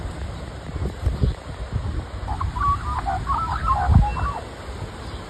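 Australian magpie warbling: a short call at the start, then a longer burst of quavering notes about two and a half seconds in.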